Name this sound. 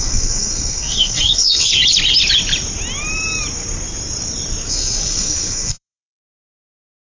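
seedeater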